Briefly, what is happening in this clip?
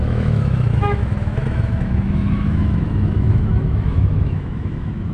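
Steady low engine and road rumble inside a moving car.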